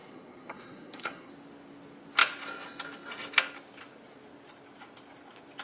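Light metal clicks and ticks of a hex key working M5 bolts into a CNC machine's aluminium frame: a few scattered ticks, then a denser run of clicking in the middle that starts and ends with a sharper click, and one more click near the end.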